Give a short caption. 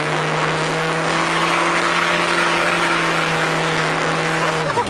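Car engine heard from inside the cabin during a drift run, revving up and down as the car slides, with tyres squealing.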